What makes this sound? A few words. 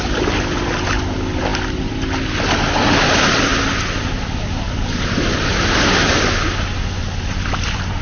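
ocean waves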